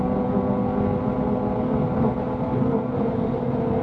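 Ski-Doo Renegade Backcountry 600 E-Tec snowmobile's two-stroke parallel-twin engine running at a steady speed while riding, its pitch holding level.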